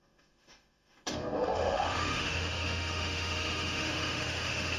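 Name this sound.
table saw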